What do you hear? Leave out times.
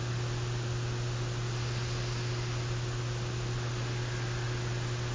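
Steady low electrical hum with an even hiss behind it, unchanging throughout.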